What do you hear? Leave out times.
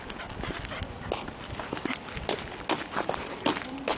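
Footsteps on asphalt: light, irregular clicks and taps from small dogs' paws and claws as they walk on leash, mixed with the walker's steps.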